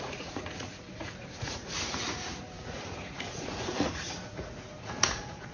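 Rustling and handling of the nylon fabric and plastic frame of a baby play yard's changing-table panel as it is lifted and unfolded, with small knocks and one sharp click a little past five seconds in.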